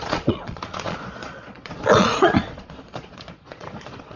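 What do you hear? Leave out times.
Rustling and rapid clicking of something being handled.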